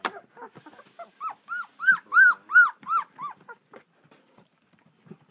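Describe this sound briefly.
Two-week-old German Shepherd puppy whining.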